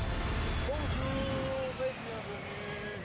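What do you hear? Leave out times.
Jet airliner flying past.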